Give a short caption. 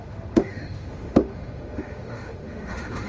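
Heavy curved fish-cutting knife chopping through fish on a wooden board: four sharp chops.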